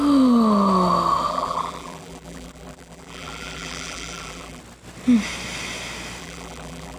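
A person's muffled groan of pain with her mouth full of frozen mochi ice cream, one long sound falling in pitch, then a short whimper about four and a half seconds in; the cold of the whole ice-cream ball hurts.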